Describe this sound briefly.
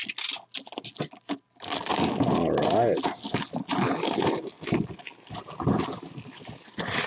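Plastic shrink wrap on a cardboard box being slit with a box cutter and pulled off by hand.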